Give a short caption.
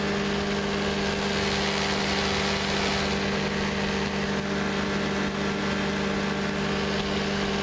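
Small aircraft engine running at a steady, unchanging cruise throttle, heard from on board.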